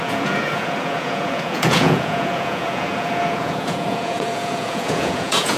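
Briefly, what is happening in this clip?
Steady hum inside the cab of an Iyotetsu ex-Inokashira 3000 series train, with a faint steady tone.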